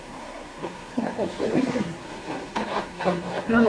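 Indistinct, low talk starting about a second in, over the faint rubbing of a pencil drawing on paper.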